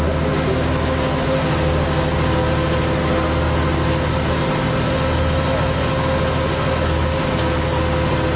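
Bristol Lodekka double-decker bus's diesel engine running steadily under way, a deep drone with a steady higher hum over it, heard from inside the passenger saloon.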